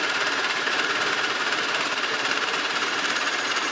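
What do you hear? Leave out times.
Round-column mill-drill running with a twist drill cutting into a metal bar, a steady, even drilling noise as the bit bores through.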